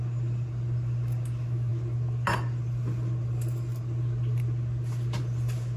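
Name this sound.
plastic bag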